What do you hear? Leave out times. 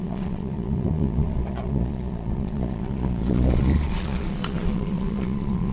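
Chevrolet Silverado pickup's engine idling steadily.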